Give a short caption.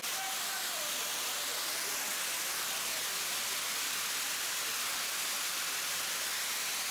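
Water pouring over the rim of the Fontana dell'Amenano's marble basin in a thin sheet and splashing down.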